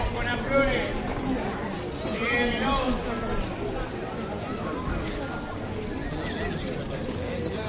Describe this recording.
The seller screams:Ice cream! Ice creme! And two year old Franca askes for ice cream only an instant later, even though she does not speak nor understand spanish. Is she bored? asks my cousin. No, she just wants ice- cream.